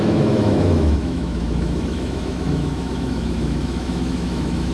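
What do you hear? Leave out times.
Dodge Challenger SRT Hellcat Redeye's supercharged 6.2-litre HEMI V8 just after starting.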